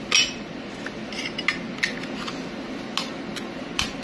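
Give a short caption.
Zippo lighter lids flipped open and snapped shut: about eight short, sharp metallic clicks at uneven intervals.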